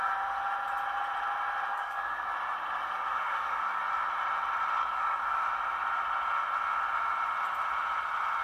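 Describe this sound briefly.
Model train running along the layout's track: a steady electric motor whine, with wheels rattling over the rails.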